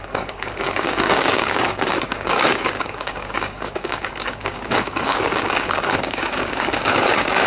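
Thin plastic packaging pouch crinkling and rustling as hands work it open, in irregular bursts that are loudest near the end.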